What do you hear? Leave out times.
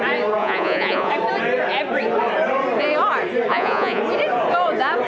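Steady chatter of many overlapping voices in a crowded, busy room.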